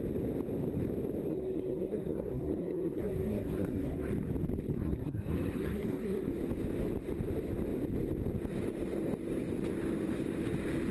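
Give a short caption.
A sportfishing boat running at speed: a steady, loud rush of wind buffeting the microphone over the drone of the engine and the hull through the water.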